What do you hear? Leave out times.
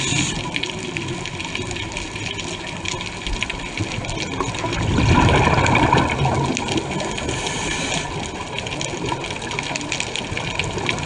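Scuba regulator breathing heard underwater through the camera housing.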